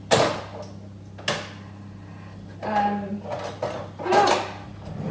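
Rummaging through a kitchen drawer of cutlery and utensils: a few separate metal clatters and knocks, spaced a second or so apart.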